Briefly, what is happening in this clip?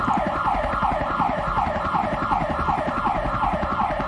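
Police siren in a fast yelp.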